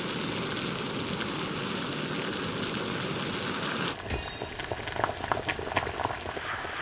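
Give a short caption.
Chicken galbi sizzling on a metal grill grate over an oak-wood fire, a steady hiss.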